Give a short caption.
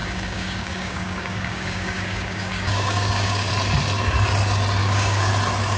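Chicken, cabbage and rice cakes sizzling in a hot sauce-coated pan as they are stirred and turned with a spatula.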